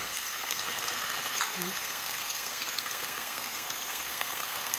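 Food frying in a hot pan, sizzling steadily.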